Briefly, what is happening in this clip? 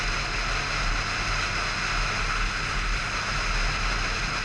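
Steady wind rush over a motorcycle-mounted microphone at cruising speed, with the motorcycle's engine droning underneath.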